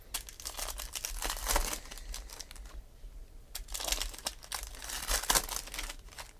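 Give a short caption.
Foil trading-card pack wrapper torn open and crinkled.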